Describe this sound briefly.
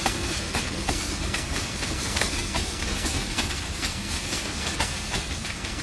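Freight train of tank cars rolling past, the wheels clicking over rail joints above a steady rumble.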